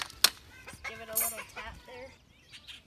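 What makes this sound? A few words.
knocks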